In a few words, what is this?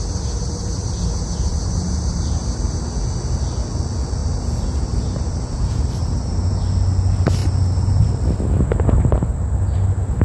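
insects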